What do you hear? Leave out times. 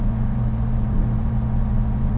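Steady low hum with an even hiss over it, unchanging throughout.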